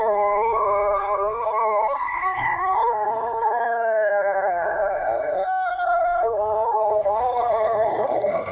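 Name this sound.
dog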